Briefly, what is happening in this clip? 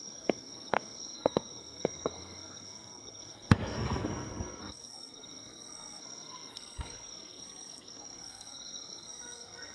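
Firework shells bursting overhead.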